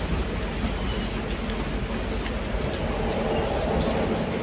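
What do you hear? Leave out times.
Insects droning steadily, a constant high-pitched trill over a faint background hiss.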